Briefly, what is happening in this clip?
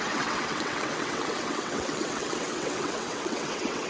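Small mountain creek running over rocks.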